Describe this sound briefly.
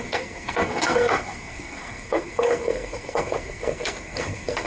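Irregular clicks and knocks of plastic and metal as cables are plugged into an old PC's connectors and its parts are handled. There are about a dozen separate sharp clicks, some in quick pairs.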